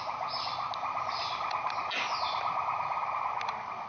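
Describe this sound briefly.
Birds chirping in quick, repeated downward-sweeping calls over a droning buzz.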